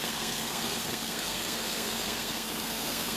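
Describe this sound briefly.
Electric podiatry nail drill running steadily as its burr grinds down a fungal toenail, a continuous hiss over a steady hum, brightening at times as the burr presses on the nail.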